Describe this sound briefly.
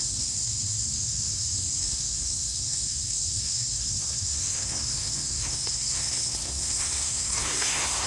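Steady high-pitched drone of insects.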